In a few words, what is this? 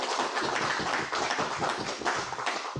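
applause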